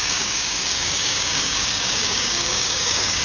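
Steam locomotive venting steam beside its driving wheels and cylinder: a loud, steady hiss.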